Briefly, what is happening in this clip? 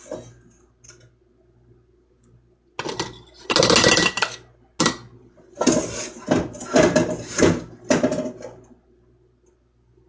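A utensil clinking and tapping against glass quart canning jars as browned ground sausage is measured into them. The clicks come in several separate bursts.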